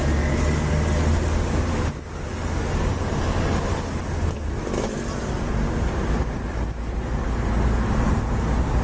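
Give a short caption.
Renault 16 TS driving through town traffic, heard from inside the car: a steady low engine and road rumble. Louder swells from passing traffic come through a few times.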